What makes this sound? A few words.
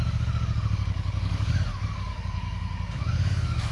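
motorcycle engine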